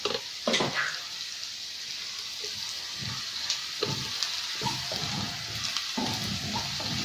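Onion masala with chilli and turmeric powders sizzling in coconut oil in a non-stick pan, a steady high hiss, while a plastic spatula stirs and scrapes through it, the strokes coming faster in the second half. The sound cuts out briefly near the end.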